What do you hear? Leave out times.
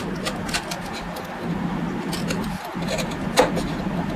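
A bench chisel pushed by hand, paring waste out of a hand-cut mitred dovetail in hardwood. The edge scrapes through the wood.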